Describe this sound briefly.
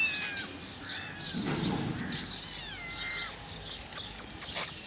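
A stray mother cat and her kittens meowing over and over, many short high-pitched calls overlapping one another: hungry cats crying for food. A few low muffled thumps come in between.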